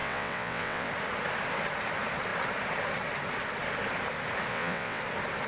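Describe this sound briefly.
Fast-flowing river water rushing steadily through a concrete weir, churning white around its pillars.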